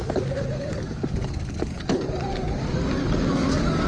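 Luna X2 electric mountain bike's motor whining under power, its pitch rising steadily through the second half as the bike speeds up, over a low rumble of tyres on dirt with a few sharp clicks and knocks from the trail.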